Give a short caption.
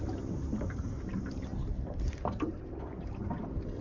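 Wind on the microphone and water slapping against the hull of a small boat, a steady low rumble with a few light knocks and clicks.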